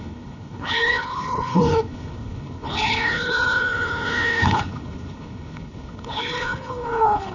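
Domestic cat meowing three times through a glass door, long drawn-out calls with the middle one the longest, asking to be let in. A couple of faint clicks fall between the calls.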